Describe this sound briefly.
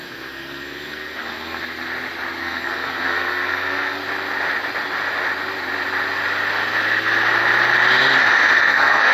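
Motorcycle engine running under way, with wind and road noise.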